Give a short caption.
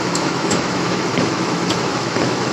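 Biryani rice and raita being mixed by hand on a banana leaf: scattered small clicks and soft squishes over a steady background hum.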